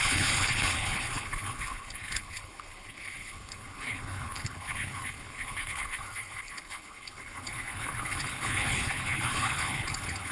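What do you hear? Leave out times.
Mountain bike riding fast down a dirt and gravel trail: wind rushing over the camera microphone and tyres rolling on loose dirt.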